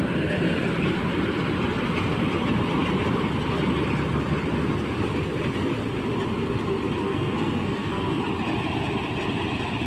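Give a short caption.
Mahindra Balkar B-525 tractor-mounted combine harvester running under load while cutting paddy: steady engine and threshing-machinery noise with a high whine that drifts slowly in pitch.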